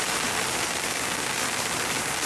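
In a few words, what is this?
firework fountain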